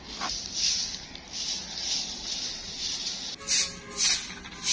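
Dry grass broom swept in short strokes across a concrete floor: a run of brushy swishes, uneven at first and then about two a second near the end.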